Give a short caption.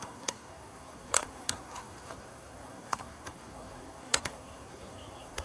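Sharp plastic clicks and knocks from a trail camera being handled.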